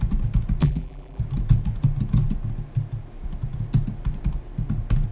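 Typing on a computer keyboard: a quick run of keystrokes as a short phrase is typed, stopping about five seconds in.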